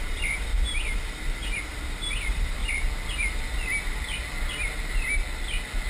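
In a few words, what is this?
bird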